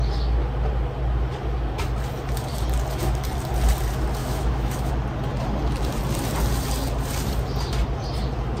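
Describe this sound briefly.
Light rustling and a few scattered small clicks of items being handled, over a steady low hum.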